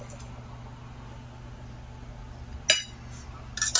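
Metal serving spoon clinking against a stainless steel mixing bowl: one ringing clink about three seconds in, then a short cluster of lighter clinks near the end.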